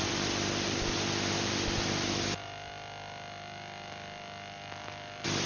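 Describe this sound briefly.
VHS tape playback hiss with a steady mains hum under it, over a silent warning screen.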